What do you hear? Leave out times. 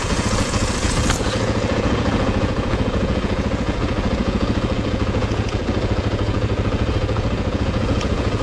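Off-road vehicle engine running steadily at low revs on a rough downhill trail, with occasional knocks and rattles from the machine over the ground.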